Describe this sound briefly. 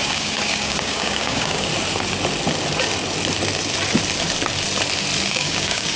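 Fatty bacon cubes sizzling in a hot cast iron skillet, at about 460–470 °F, as their fat starts to render: a steady hiss dotted with frequent sharp pops and crackles.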